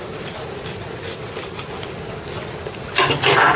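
Blunt scissors snipping through a thick bundle of wool yarn: faint, scattered snips and rustles, then two louder, short cutting and handling noises near the end.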